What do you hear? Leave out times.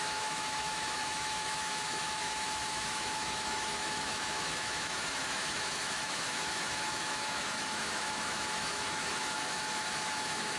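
Sawmill band saw ripping a Japanese kalapanax (sen) log as the carriage feeds it through the blade: a steady loud hiss of the cut with a constant whine.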